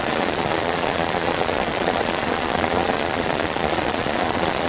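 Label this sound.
rain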